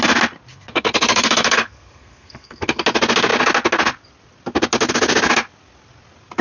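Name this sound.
power drill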